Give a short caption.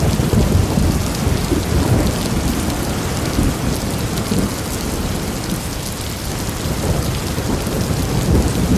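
Thunderstorm: steady rain with rolling thunder.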